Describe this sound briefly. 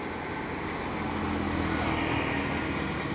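Road traffic passing one vehicle after another, the noise swelling and fading several times.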